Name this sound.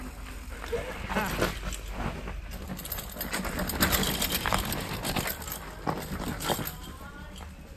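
voice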